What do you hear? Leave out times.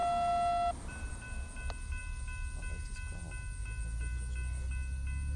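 Approaching diesel freight train led by CSX locomotive 432, rumbling low, sounding its air horn.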